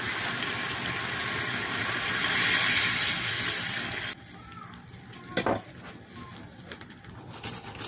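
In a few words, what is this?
frying pan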